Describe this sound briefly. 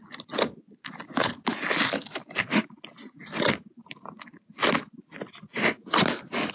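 Fluffy blue slime squished and poked by fingers in a plastic tub, close to the microphone: irregular wet clicks and pops, some running together into short crackling stretches.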